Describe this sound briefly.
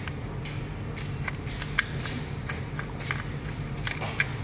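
Irregular small plastic clicks and rattles from a remote-control shark toy's ABS plastic body parts being handled and pried apart, over a steady low hum.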